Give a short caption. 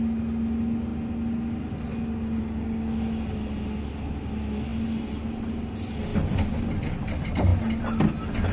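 Diesel engine of an old heavy earthmoving machine running steadily, heard from inside its cab.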